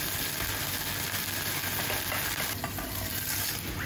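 Sliced onions and lemon thyme sizzling in butter in a small stainless-steel saucepan, a steady hiss with scattered crackles and pops. The sizzle drops away shortly before the end.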